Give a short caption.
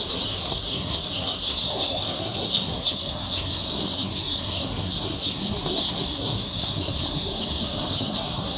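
A crowd of day-old chicks peeping together in hatchery crates: many high, short peeps overlapping without a break.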